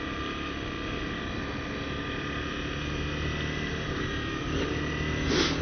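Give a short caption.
Honda CBR250R's single-cylinder engine running at low road speed.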